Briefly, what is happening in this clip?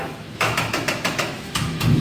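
Electric motor of a stainless-steel poultry plucking machine (1.5 kW) running with a steady low hum as the drum turns.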